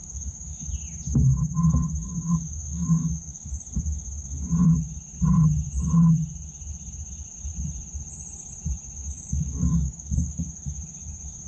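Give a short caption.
Insects shrilling in one steady, high-pitched drone.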